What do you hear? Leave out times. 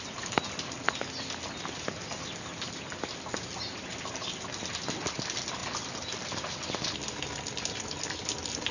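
Steady rain falling.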